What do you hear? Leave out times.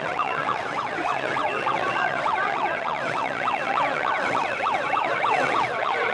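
Noise of a large street protest: a steady, dense din of many shrill tones sounding over one another.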